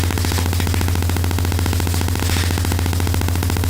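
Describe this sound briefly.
Steady low electrical hum with a rapid, even buzz on top: constant noise in the recording chain rather than any sound of the makeup work.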